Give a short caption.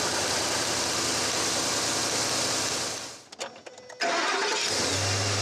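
2011 Ford F250's 6.2-litre gas V8 engine running, with its front coil-on-plug leaking spark through a faulty boot and arcing to the thermostat housing.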